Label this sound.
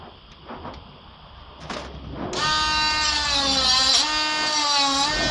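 angle grinder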